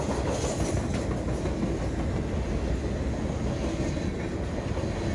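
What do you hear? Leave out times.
Freight train's boxcars rolling past close by: a loud, steady rumble of steel wheels on rail, broken again and again by short high wheel squeals and clicks.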